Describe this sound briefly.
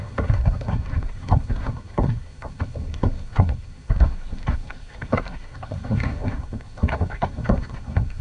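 Water splashing and lapping against a kayak's hull, an uneven run of small splashes over a low rumble.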